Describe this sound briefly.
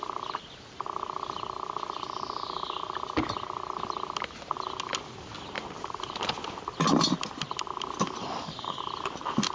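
Saluki puppies growling while play-fighting.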